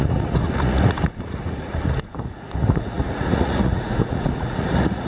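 Whitewater rushing and splashing in a river rapid, heard from a boat in the waves, with wind buffeting the microphone. The roar dips briefly about one and a half seconds in, then comes back at full strength.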